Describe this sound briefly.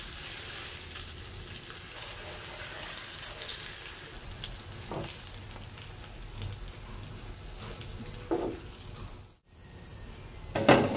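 Butter and salmon fillets sizzling as they fry in a hot pan, with metal tongs scraping and tapping against the pan now and then. The sizzle breaks off abruptly a few times between shots.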